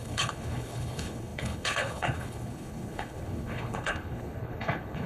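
Cutlery clinking and scraping on plates at a meal, with scattered irregular sharp clinks.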